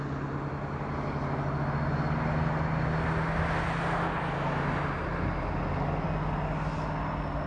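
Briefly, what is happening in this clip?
Freight train of loaded garbage-container flatcars rolling past on the rails, a continuous rumble of wheels and cars.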